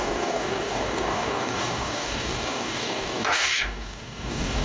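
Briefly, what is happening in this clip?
Rice sizzling on a Blackstone flat-top griddle.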